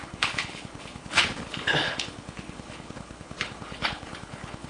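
An HVAC air filter being forced into a return-air vent grille: a series of sharp clicks, knocks and scrapes as the filter frame and hinged grille are handled. A faint steady low buzz runs underneath.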